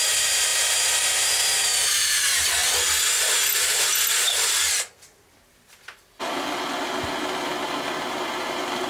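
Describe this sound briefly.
A hand file rasping at a wooden handle scale clamped in a vise, in five bursts of quick strokes.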